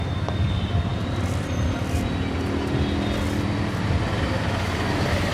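Steady low rumble of road traffic, trucks and motorbikes going by, with a single sharp click about half a second in.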